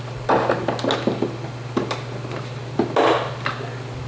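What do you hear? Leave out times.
About seven light clicks and knocks from an HDMI cable being handled and plugged into the back of a monitor.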